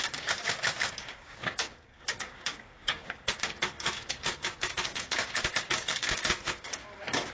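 Airsoft guns firing in rapid strings of sharp clicks, about ten a second, broken by short pauses about one and a half and two and a half seconds in.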